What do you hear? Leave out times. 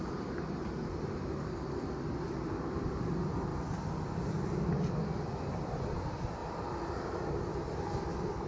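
Boeing 737-800 cabin noise: a steady rumble of its CFM56 engines and airframe.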